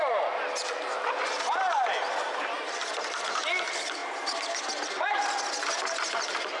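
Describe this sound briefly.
Small humanoid fighting robots' servo motors whining in short glides that rise and fall in pitch, several times, among light clicks and clatter from their moving limbs and feet. Background chatter runs throughout.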